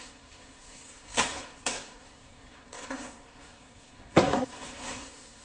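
Packets and small boxes of spices being put down on a wooden table: a few sharp knocks, the loudest about four seconds in.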